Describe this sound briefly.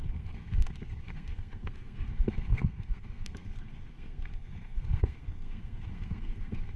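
Mountain bike ridden over a bumpy dirt trail: a steady rumble of the tyres with frequent irregular knocks and rattles as the bike hits ruts and roots, picked up on a chest-mounted GoPro.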